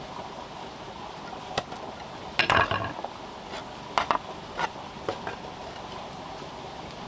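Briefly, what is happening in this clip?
Hand hammer beating a red-hot steel shovel blade held in tongs on a flat stone anvil, the blade being forged to shape.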